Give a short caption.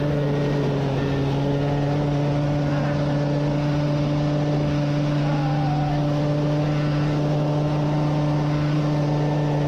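Motor of a small ride-on vehicle running close by at a steady pitch.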